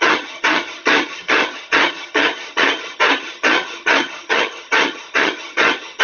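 Breath of fire: rapid, rhythmic panting breaths through the nose, about two and a half a second, each a sharp exhale pumped from the belly.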